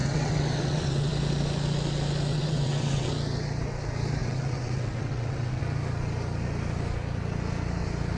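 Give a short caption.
Pressure washer engine running steadily, with a few sharp clicks as the spray wand is handled.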